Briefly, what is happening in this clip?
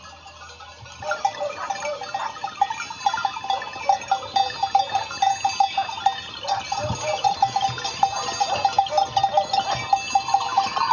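A moving flock of sheep and goats, many neck bells clanking and jangling at once, with bleating among them.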